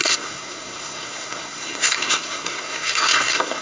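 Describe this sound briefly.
Maltese puppies play-wrestling on a blanket: soft scuffling and rustling with several short, sharp clicks at irregular intervals.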